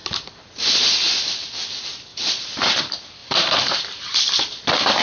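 Irregular rustling in short bursts with a few sharp clicks, made close to the microphone.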